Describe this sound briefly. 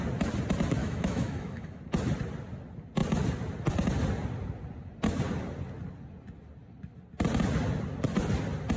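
Temple-festival fireworks (vedikettu).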